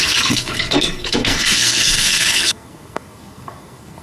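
Bathroom faucet running into a sink, the water splashing unevenly as a dog drinks from the stream. It cuts off suddenly about two and a half seconds in, leaving near silence with a single faint click.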